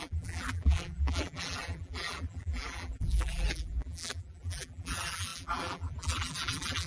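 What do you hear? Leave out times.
Close-up paper-crafting sounds: washi tape and a sticker sheet rubbing, scraping and peeling against paper in a string of short strokes, with a few dull thumps.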